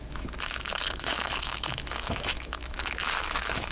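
Crinkling plastic wrapper of a snack pack of crackers being handled and torn open, a run of irregular crackles throughout.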